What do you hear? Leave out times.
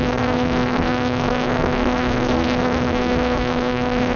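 A steady hum at one constant pitch, with fainter overtones, over an even hiss, recorded on the FPV ground station's video-link audio. The pitch does not change.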